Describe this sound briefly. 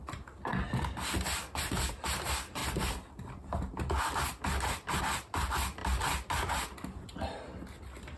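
Steel axe head being buffed by hand with a pad.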